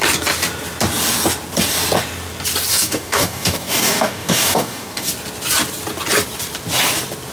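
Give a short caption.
Bone folder rubbing along the folds of cardstock to crease them, with soft paper rustles and scattered small taps as the folded cards are pressed and moved about. Faint throughout.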